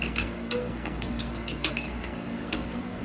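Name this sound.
clicks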